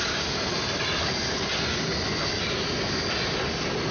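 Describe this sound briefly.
Small steam locomotive and its vintage carriages passing slowly on a curve: a steady slow beat of exhaust chuffs and wheel clicks, with a thin high squeal from the wheels on the curve over the first part.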